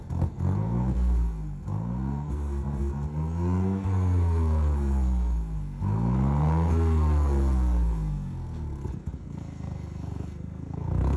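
Geely Coolray's 1.5-litre turbocharged engine revving through a stock muffler whose inside has been rebuilt for a louder note. A few quick throttle blips come first, then two long revs that rise and fall. It settles lower before another rev starts near the end.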